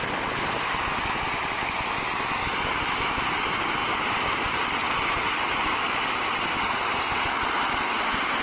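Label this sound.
water fountain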